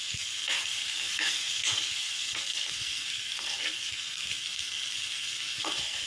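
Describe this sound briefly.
Chopped okra frying in oil in a nonstick kadai with a steady sizzle, while a steel spoon stirs it, scraping and clicking against the pan now and then.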